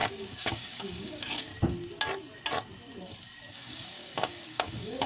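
Metal ladle stirring and scraping seafood in a wok, with irregular clinks against the pan, over the sizzle of the pieces frying in soy sauce.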